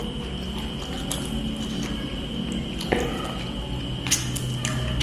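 Close-miked chewing and wet mouth sounds of eating roast chicken by hand, with a few sharp lip smacks and clicks, over a steady background hum with a faint high whine.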